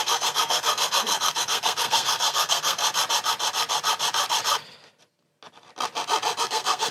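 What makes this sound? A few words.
hand tool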